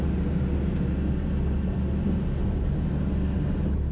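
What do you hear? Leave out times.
Diesel engine of a Volvo EC220DL hydraulic excavator running steadily, heard from inside its cab; the engine note shifts slightly a few times.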